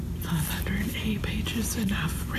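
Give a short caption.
Soft whispering mixed with scattered light taps and handling noises from a hardcover book being touched and lifted.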